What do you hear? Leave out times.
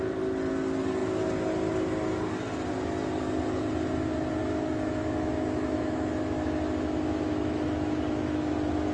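A boat's three outboard motors running steadily at speed, over the rushing water of the wake.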